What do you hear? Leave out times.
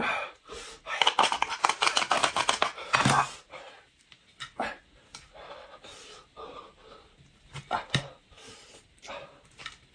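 Eating sounds: chopsticks clicking and scraping against a cooked lobster's shell as the meat is picked out.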